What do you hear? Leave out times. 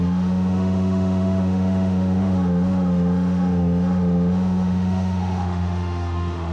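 Vehicle engine working hard at steady high revs while driving over sand dunes.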